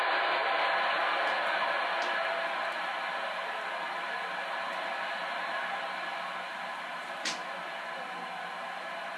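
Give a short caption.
Radio receiver static.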